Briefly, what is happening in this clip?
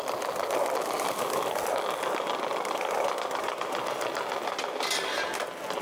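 Skateboard wheels rolling over rough pavement, a steady rumble dotted with small clicks from cracks and grit.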